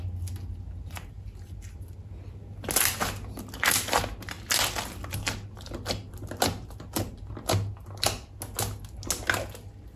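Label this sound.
plastic crinkling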